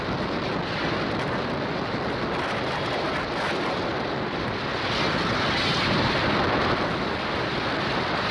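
Wind rushing over the microphone of a TVS Raider 125 motorcycle riding at road speed, a steady noise that grows a little louder about five and a half seconds in.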